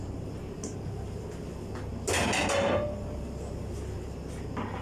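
An aluminium cooking pot set down on a kitchen counter about two seconds in: a short clatter of metal knocks with a brief ring.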